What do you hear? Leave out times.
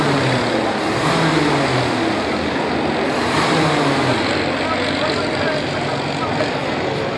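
Several racing kart engines running together on the circuit.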